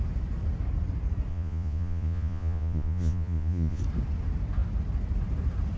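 Steady low rumble of a car ferry's engines under way, with wind buffeting the microphone. Two short high chirps come about two and a half and three and a half seconds in.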